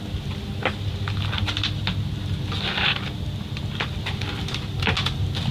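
Paint roller being worked in a roller tray of paver sealer: a short wet crackling hiss about two and a half seconds in and scattered light clicks of the pole and tray, over a low steady hum.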